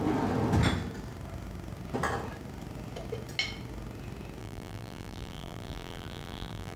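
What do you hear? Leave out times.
Scattered clinks and knocks of steel kitchen utensils and dishes being handled.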